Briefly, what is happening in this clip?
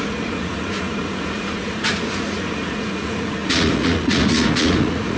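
A carved wooden panel set down on the laser cutter's metal honeycomb bed.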